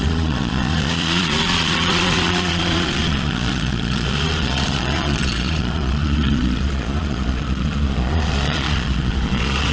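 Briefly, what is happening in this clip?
ATV and side-by-side engines idling and revving as the machines push through a flooded mud trail, with water splashing. There are several rising revs.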